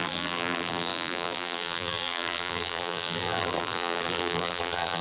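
Radio-controlled Rush 750 helicopter in flight: steady motor and rotor noise with a thin, steady high whine over an uneven rotor chop.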